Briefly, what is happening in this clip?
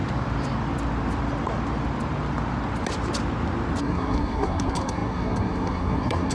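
Tennis rally on a hard court.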